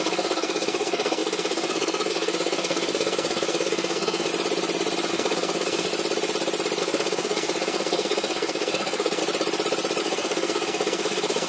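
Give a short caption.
Homemade sawmill table saw running steadily.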